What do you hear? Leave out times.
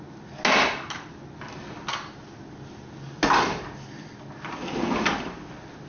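Plastic toy baby walker knocking and clattering against a hardwood floor as it is tipped and set down.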